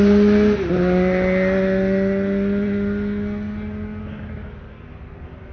Jacksons Ln, Scarborough, UK - olivers mount road racing 2021 ...
bob smith spring cup ... ultra-lightweights qualifying ... luhd pm-01 to zoom h5 ...
22 May 2021